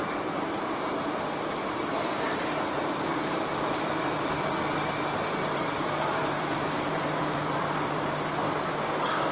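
Escalator running: a steady mechanical rumble. A low hum comes in about three and a half seconds in and holds, with a brief click near the end.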